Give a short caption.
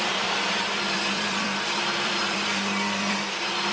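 Benchtop table saw running and ripping a wooden board, with a shop vacuum running alongside: a loud, steady machine noise.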